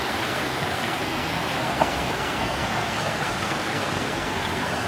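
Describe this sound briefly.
Steady rush of running stream water over rocks.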